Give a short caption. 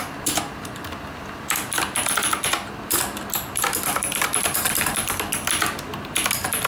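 Fast typing on a Knewkey Rymek typewriter-style mechanical keyboard with round keycaps.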